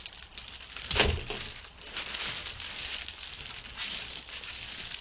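Thin plastic bag crinkling and rustling as it is pulled off a hollow plastic jack-o'-lantern, with one louder crackle about a second in.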